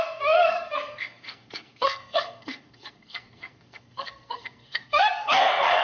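Whippet-mix dog whining and yipping in high cries that glide up and down, begging for a balloon it can't reach. Short yelps follow, then louder, harsher barks about five seconds in.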